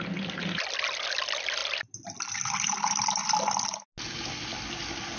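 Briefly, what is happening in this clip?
Water running from a pull-down kitchen faucet's spray head and splashing, in a series of short clips that start and stop abruptly. The flow changes between a spray and a steady stream.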